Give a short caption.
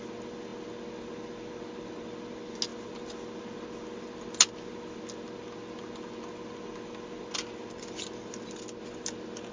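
Transformer soldering gun humming steadily with its trigger held, heating a copper terminal bar to melt out old solder. Needle-nose pliers click and scrape on the metal terminal now and then.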